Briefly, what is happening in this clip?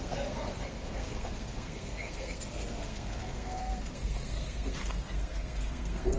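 Busy street-market ambience heard from inside a car: background chatter of many voices with traffic noise.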